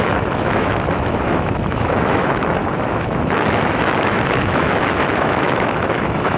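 Dirt bike running under way, its engine blended into a rough roar of wind on the helmet camera's microphone, growing louder about halfway through.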